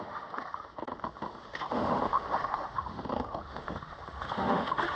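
Kayak being paddled: irregular splashing of the paddle and water lapping against the hull, louder about two seconds in and again near the end.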